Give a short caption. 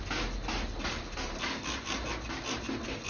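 Aerosol spray-paint can hissing in short bursts against the sheet-metal truck cab, dabbing on patches of paint.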